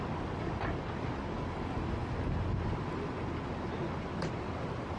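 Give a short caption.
A large motor yacht's engines running as it cruises slowly past, heard as a steady low rumble mixed with noise. A few sharp clicks stand out over it.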